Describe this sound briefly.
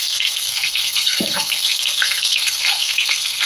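Breaded pork schnitzels shallow-frying in oil in a pan: a steady sizzle with fine crackles from the bubbling fat.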